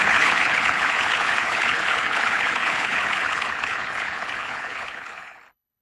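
Audience applauding, fading a little and then cutting off suddenly near the end.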